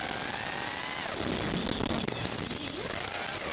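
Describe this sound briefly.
Whine of a 5-inch FPV racing quadcopter's 2205 2300kv brushless motors and props, its pitch wandering up and down as the throttle changes.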